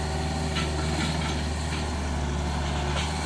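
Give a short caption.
Komatsu PC45 mini excavator's diesel engine running steadily as the machine travels forward on its crawler tracks.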